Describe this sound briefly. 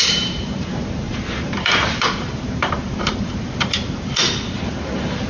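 Metal swing-frame tubes clicking and knocking as the front base tube is pushed into the side base tubes: a string of sharp, separate clicks.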